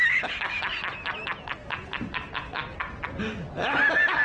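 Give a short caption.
A man laughing hard: a high-pitched opening whoop.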